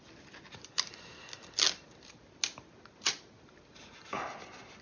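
Four short, sharp clicks, under a second apart, then a soft rustle near the end, from hands handling a plastic model kit and foam masking pieces on a workbench.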